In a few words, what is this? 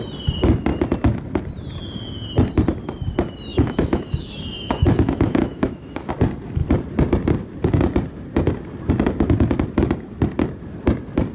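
fireworks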